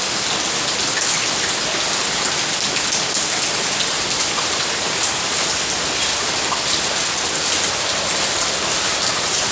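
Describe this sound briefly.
Steady rain falling: an even hiss dotted with many small ticks of drops.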